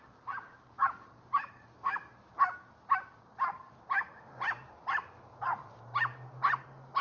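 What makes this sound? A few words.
dog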